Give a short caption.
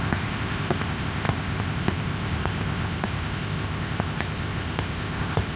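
Steady electrical hum with hiss on an old film soundtrack.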